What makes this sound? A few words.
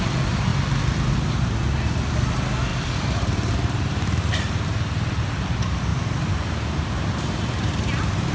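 car engine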